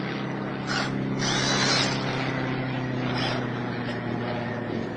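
Small single-engine propeller plane flying overhead, its engine droning steadily, with a louder rush of noise about one and a half seconds in.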